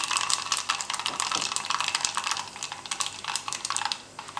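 Mustard seeds popping and crackling in hot coconut oil over a frying sizzle: the spluttering stage of a tempering. The rapid crackle thins out about four seconds in.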